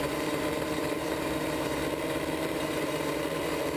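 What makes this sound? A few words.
drone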